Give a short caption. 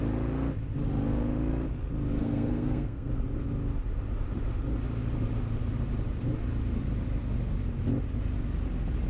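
Husqvarna Nuda 900's parallel-twin engine heard from the rider's seat, its pitch rising and falling repeatedly as the bike speeds up and slows between bends. A heavy low rumble of wind over the microphone runs underneath.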